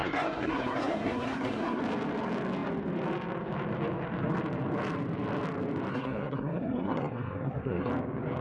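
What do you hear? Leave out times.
Fighter jet engine roaring loudly as the jet passes, with a ragged crackle.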